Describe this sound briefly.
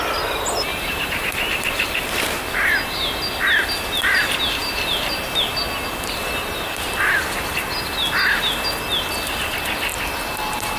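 Birds chirping and calling in short repeated notes over a steady outdoor hiss, with a couple of sharp clicks.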